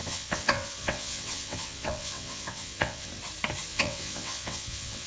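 Wooden spoon stirring onion and garlic in an enamelled pot, knocking and scraping against the pot about twice a second, irregularly. Underneath is the steady sizzle of the onion and garlic sweating in hot oil.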